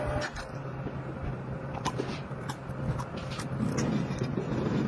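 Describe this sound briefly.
A handheld fruit and vegetable washer hums steadily in a colander of water.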